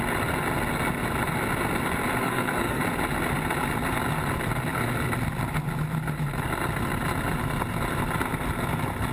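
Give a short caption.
Polaris RZR side-by-side driving steadily along a gravel and dirt track, heard from a camera on its bumper: the engine running under a loud, even wash of tyre and gravel noise.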